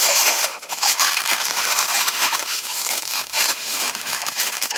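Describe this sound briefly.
Green 260Q latex modelling balloon rubbing and crackling under the fingers as it is twisted and squeezed into segments.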